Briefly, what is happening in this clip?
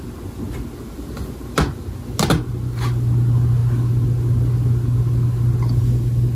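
A few sharp clicks on an iBook G4's trackpad button and keys as the laptop is told to shut down.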